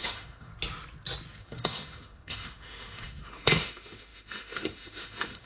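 A metal spoon clinking and scraping in a stainless steel bowl as chopped cucumber is mixed with its chilli-oil dressing, then the bowl being tossed. Irregular clicks and scrapes, with one louder knock a little past the middle.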